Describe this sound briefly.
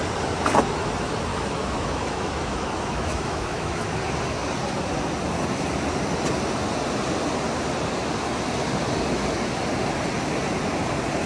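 River water rushing steadily through a rocky gorge.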